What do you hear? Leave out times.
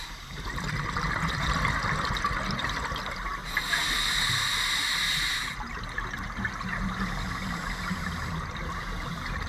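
Scuba diver's open-circuit regulator underwater.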